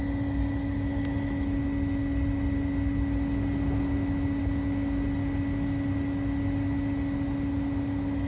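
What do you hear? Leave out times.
Steady mechanical hum: a constant drone with a low rumble beneath, holding one pitch and level without revving or change.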